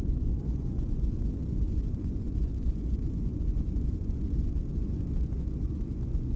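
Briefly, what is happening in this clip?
Boeing 757-200's jet engines and rushing air heard from inside the cabin during the climb-out after takeoff.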